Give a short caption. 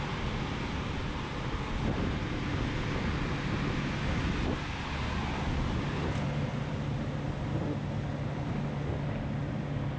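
Chevrolet car's heater blower running at high speed, a steady rush of air from the dash vents.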